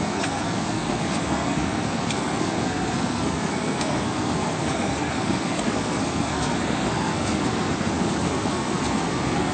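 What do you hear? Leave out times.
Floodwater released from reservoir gates rushing through a washed-out road, a loud, steady rush of water.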